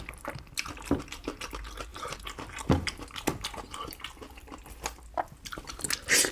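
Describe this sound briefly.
Wet eating sounds close to the microphone: irregular lip smacking, sucking and chewing as meat and sauce are eaten off the bones of a tuna head.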